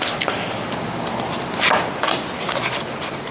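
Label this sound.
foil wrapper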